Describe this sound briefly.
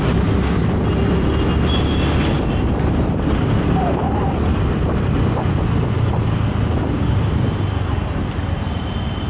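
Steady wind and road rumble while riding a scooter through city traffic, heavy in the low end on a helmet-mounted microphone.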